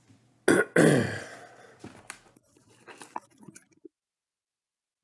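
A man clearing his throat, a short catch followed by a longer rasping clear about a second in. Faint knocks of cardboard boxes being handled follow, then the sound cuts off completely.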